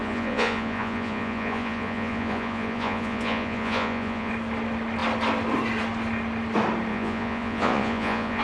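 Shop kitchen noise: a steady hum with scattered light knocks and taps.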